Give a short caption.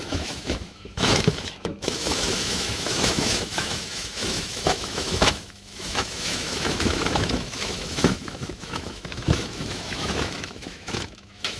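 Gloved hands rummaging through a recycling bin full of cardboard, plastic bags and paper: continual rustling and crinkling of plastic and paper with irregular knocks of cardboard boxes being moved.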